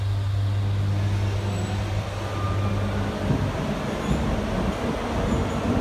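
SNCF BB 15000 electric locomotive pulling away slowly, giving a steady electric hum. From about three and a half seconds in, a louder rolling rumble and clatter of wheels on rails takes over as the locomotive and coaches pass.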